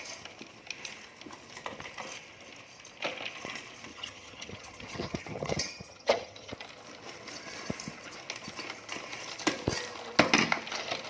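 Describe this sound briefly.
Rice field crabs' shells and legs clicking and scraping against an aluminium bowl and a plastic jar as they are picked out by hand and dropped in.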